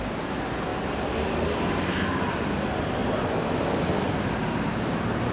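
Steady rushing noise of an approaching train, an EP09 electric locomotive with four passenger coaches, slowly growing louder as it nears.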